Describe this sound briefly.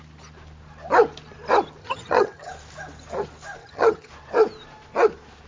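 Labrador retrievers barking.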